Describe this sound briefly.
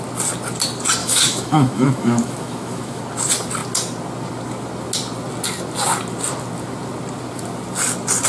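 Close-up eating sounds of a person sucking meat off turkey neck bones: scattered wet lip smacks, sucks and mouth clicks.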